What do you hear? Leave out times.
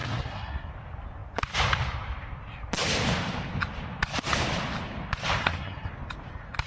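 Aerial fireworks shells bursting in a steady barrage.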